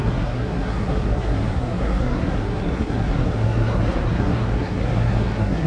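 Steady low rumbling ambient noise, even throughout, with no distinct events.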